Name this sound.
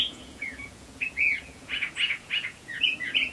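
bird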